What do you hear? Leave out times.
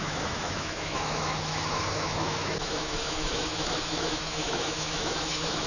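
Starq W8 2800-watt electric pressure washer running, its motor and pump humming under the steady hiss of the high-pressure water jet spraying onto a car's body and wheel.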